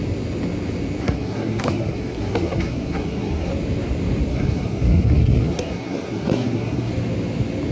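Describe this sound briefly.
Outdoor yard ambience with wind buffeting the microphone in two low gusts, broken by a handful of sharp single pops of a baseball smacking into a leather glove.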